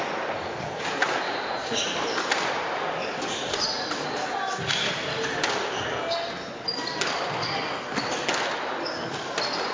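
Squash rally: the ball striking racquets and the court walls with sharp cracks at irregular intervals, about one every second or two, with athletic shoes squeaking on the hardwood court floor.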